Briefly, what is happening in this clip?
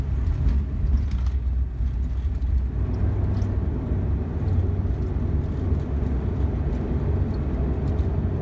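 Cabin noise of an ATR 72-600's twin turboprop engines and propellers: a steady low hum with a thin high whine on final approach.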